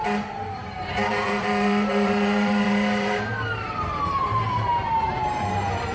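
Fire engine siren slowly winding down in pitch and then climbing back up, twice, with a steady horn blast lasting about one and a half seconds in between.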